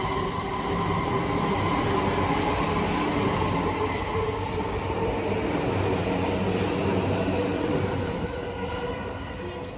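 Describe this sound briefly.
E235 series Yokosuka Line electric train pulling out of the station: its inverter-driven traction motors give whining tones that rise in pitch as it gathers speed, over the rumble of the wheels on the rails.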